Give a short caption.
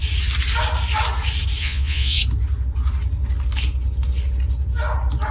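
Wet/dry sandpaper on a sponge rubbing back and forth by hand over a bass boat's oxidised metal-flake finish, wet-sanding it down smooth. The strokes rasp steadily.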